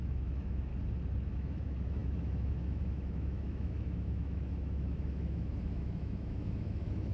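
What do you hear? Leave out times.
Car interior noise at highway speed: a steady low rumble of engine and tyres on the road.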